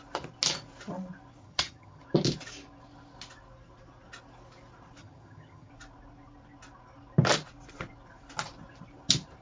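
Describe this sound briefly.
Mahjong tiles clicking and clacking on the table as players draw and discard, in irregular sharp knocks, some much louder than others. A faint steady hum lies underneath.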